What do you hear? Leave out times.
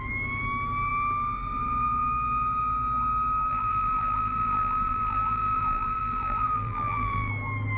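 Fire engine siren heard from inside the cab. It winds up to a high wail, holds, and coasts slowly down.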